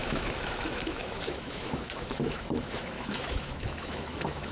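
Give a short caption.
Scattered knocks and clicks on a plastic fishing kayak, over the soft lapping of water against the hull and a rock face.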